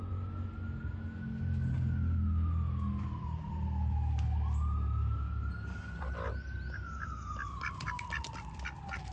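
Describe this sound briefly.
A siren wailing.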